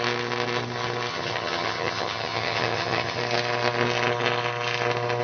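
Homemade Jacob's ladder running: the high-voltage arc and its transformer give a steady, loud electrical hum-buzz with a crackle over it as the arc climbs the wires.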